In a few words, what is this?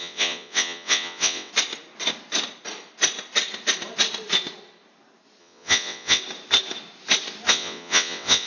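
metal striking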